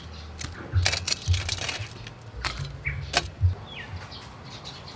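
A handful of sharp clicks and knocks, with two short bird chirps near the middle, the second falling in pitch, over a low rumble that rises and falls with the clicks.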